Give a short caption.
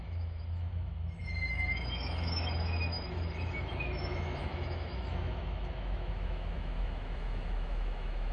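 Korail electric commuter train coming into a station: its wheels squeal in thin high tones over a low rumble.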